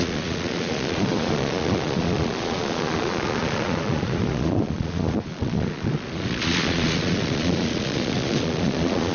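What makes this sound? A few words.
ocean waves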